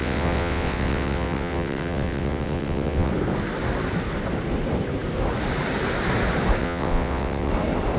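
Small ocean waves lapping and washing over a seaweed-covered rock reef, with wind rumbling on the microphone. A wave washes in more strongly about five and a half seconds in.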